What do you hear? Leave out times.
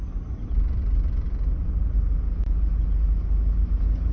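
Diesel car engines running with a deep, steady low rumble.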